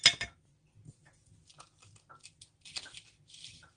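Crafting handling noises: a sharp clack about a third of a second in, as a hot glue gun is set down in a ceramic tray, then light clicks and a brief rustle as plastic artificial leaves are worked into a small pot.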